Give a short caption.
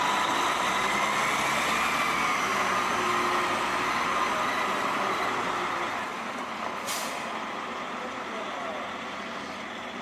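Heavy multi-axle military truck's diesel engine running as it manoeuvres.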